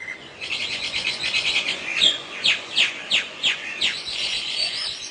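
Songbird singing: a fast trill, then a run of sharp descending notes about three a second, then warbling.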